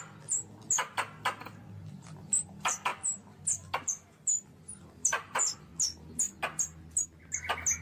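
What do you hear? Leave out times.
Plantain squirrel (tupai kelapa) call used as a hunting lure.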